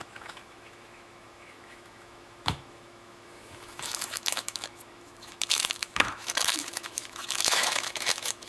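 A sealed trading-card pack being torn open, its wrapper crinkling in repeated bursts through the second half. There is one sharp knock about two and a half seconds in.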